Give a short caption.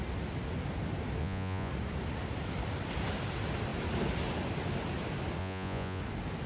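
Surf washing up a sandy beach with wind noise on the microphone, a steady rushing hiss.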